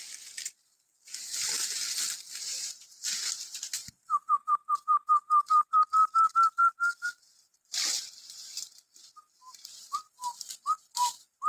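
A run of about fourteen short whistled notes, quick and evenly spaced and rising slightly in pitch, followed a couple of seconds later by a few scattered two-note whistles. Leaves and undergrowth rustle, loudest early on and again in the second half.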